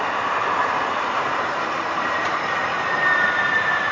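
TRAX light rail train passing a grade crossing at close range: a steady rush of wheel and running noise with a thin, high tone that sags slightly in pitch in the second half.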